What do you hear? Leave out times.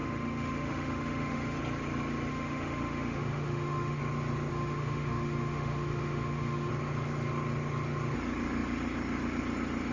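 A steady low mechanical hum with a regular pulse, like a motor running.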